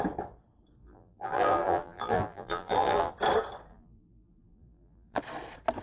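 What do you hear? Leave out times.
Stoneware bowl and other dishes clattering and knocking against each other as the bowl is pulled out of a crowded dish drying rack, in four bursts of rattling with short pauses between.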